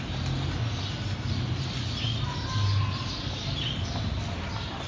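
Outdoor background with a steady low hum and a few faint bird chirps, one about two seconds in and another near four seconds.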